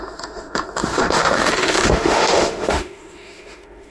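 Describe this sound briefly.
Handling noise.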